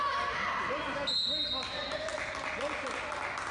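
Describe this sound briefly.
A basketball bouncing and dribbling on a hardwood gym floor amid the chatter and shouts of players and spectators, echoing in a large hall.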